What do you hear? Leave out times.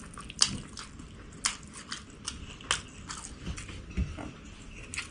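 Close-miked eating sounds: a person biting and chewing food.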